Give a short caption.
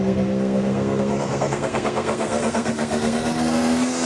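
Turbocharged diesel pickup engine at full throttle, pulling a sled under heavy load.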